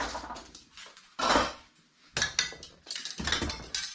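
Metal aerosol spray-paint cans clinking and knocking against each other as they are lifted out of a cardboard box and handled, in several separate clatters with the loudest right at the start and about one and a half seconds in.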